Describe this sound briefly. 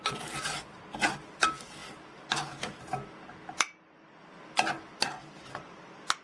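Plastic rice paddle scraping and tapping against a metal frying pan and a small metal cup as cooked rice is scooped and packed: many sharp clicks and knocks, with busier stretches of scraping.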